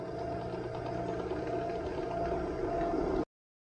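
Drill press running an end mill that is cutting a pocket in an aluminium workpiece clamped on a cross slide table: a steady machine hum with a faint whine. It cuts off suddenly about three and a half seconds in.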